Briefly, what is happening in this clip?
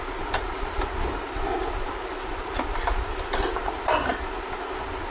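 Scattered light plastic clicks and knocks as an Epson ink-tank printer's print-head carriage is handled and fitted back into place.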